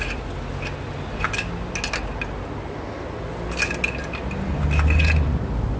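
A thick wire being pushed and worked inside a VW Golf 3's oil dipstick tube to scrape out oily emulsion: scattered light metallic clicks and scrapes, some in quick pairs, with a low muffled bump about five seconds in.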